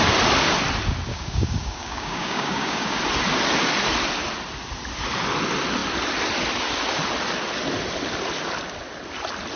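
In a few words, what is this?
sea waves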